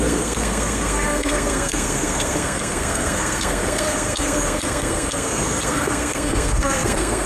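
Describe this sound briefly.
Insects calling steadily in the background.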